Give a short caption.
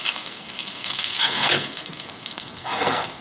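Tofu cubes and eggplant sizzling in hot oil in a frying pan, a dense steady hiss with a low hum underneath.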